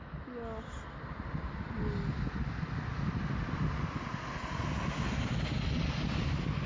Soundscapes > Urban
Car passing by, recorded with a mobilephone Samsung Galaxy S25, recorded in windy and rainy evening in Tampere suburban area. Wet asphalt with a little gravel on top and car had wintertyres
car, driving, city, tyres